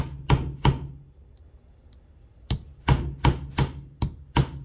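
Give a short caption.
Hammer strikes on a punch, driving at the stuck trigger pin of a Remington Model 48 shotgun's trigger assembly.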